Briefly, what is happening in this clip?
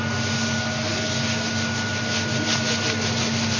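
Hydraulic oil press machine running with a steady mechanical hum.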